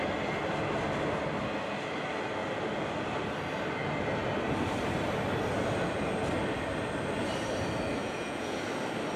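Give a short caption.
Steel wheels of loaded double-stack container well cars rolling steadily past on the rails, a continuous dense rail noise, with faint high wheel squeals coming and going.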